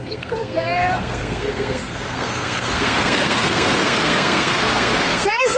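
Shallow sea water washing and lapping at the shoreline: a steady rushing that swells louder over the second half. People's voices call out briefly at the start and again near the end.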